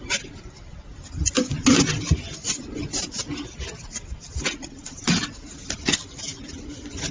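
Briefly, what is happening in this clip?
Wooden-tipped circular knitting needles clicking and scraping together as knit stitches are worked.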